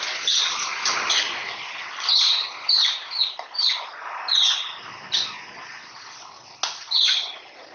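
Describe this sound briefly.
Baby long-tailed macaque crying: a series of short, high-pitched squealing calls that fall in pitch.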